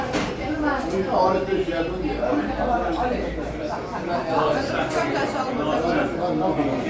Funchal, rua do Seminario - snack bar atoca
having coffee at the atoca snack bar in one of the back streets of Funchal.